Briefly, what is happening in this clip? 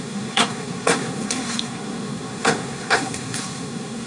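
African grey parrot bathing in a shallow water dish.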